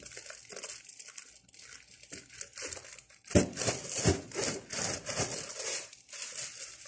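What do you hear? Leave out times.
Thin plastic bags crinkling and rustling in irregular bursts as they are handled, knotted and moved about.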